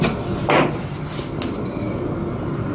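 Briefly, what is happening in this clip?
A paintbrush briefly swept over a freshly sanded wooden table leg, a few short scratchy strokes.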